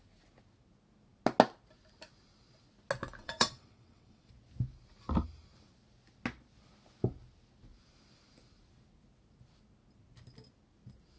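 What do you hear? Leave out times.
Small hard objects clinking and knocking as they are handled and set down on a hard surface.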